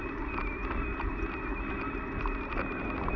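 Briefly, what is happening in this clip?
Bicycle ridden slowly over a rough dirt track, heard from a camera mounted on the bike: a steady rumble with many small rattling knocks from the bumps, and a steady high-pitched whine.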